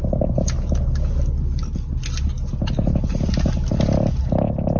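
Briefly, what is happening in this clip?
Close-up chewing of a soft, chewy Sour Patch Watermelon gummy candy with snap-in implant dentures: small wet clicks and smacks with the lips closed.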